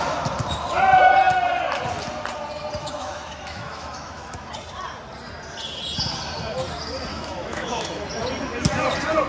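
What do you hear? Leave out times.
Indoor volleyball play: repeated sharp thuds of the ball being hit and bouncing on the court, with players' voices calling out. The hall is reverberant.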